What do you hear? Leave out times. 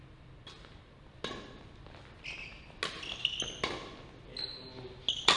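Badminton doubles rally.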